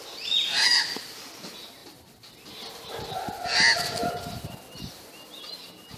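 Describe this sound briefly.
Birds calling.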